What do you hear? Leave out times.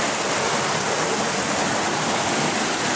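Floodwater rushing in a steady, loud, even wash.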